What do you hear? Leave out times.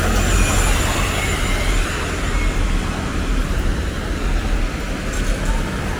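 City street traffic at a busy intersection: a steady low rumble of vehicle engines and tyres.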